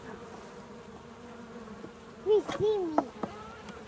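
Package of honey bees buzzing with a steady hum. About two and a half seconds in come a few short, loud squeaks and clicks as a metal hive tool pries at the wooden package top.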